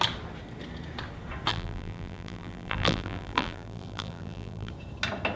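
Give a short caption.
Scattered clicks, taps and small knocks of hand work: a utility knife cutting and trimming the rubber garage door seal against the metal door track.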